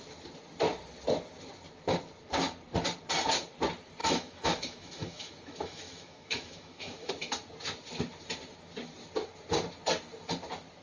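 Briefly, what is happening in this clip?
Food jars, packets and containers knocking and clicking as they are handled, wiped and set back on refrigerator shelves, making an irregular run of light knocks.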